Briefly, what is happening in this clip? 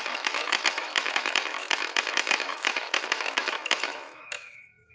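Many glass marbles clattering down a wooden zigzag slope track, a dense stream of clicks and clacks.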